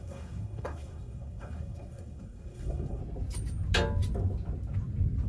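Wood fire crackling with scattered small pops over a low steady rumble, with a sharper, louder knock about four seconds in as the roasting breadfruit are turned in the fire.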